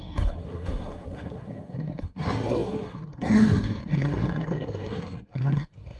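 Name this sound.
big cat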